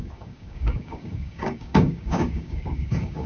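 A handful of light knocks and clicks from a plastic water-tank fitting and its tubing being handled and screwed down by hand.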